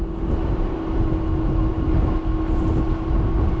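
Wind and road rumble on the microphone of a dual-hub-motor Ariel Rider Grizzly e-bike riding at steady speed, with a steady hum from the hub motors.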